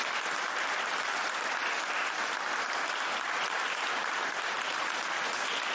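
Congregation applauding, many hands clapping at a steady level.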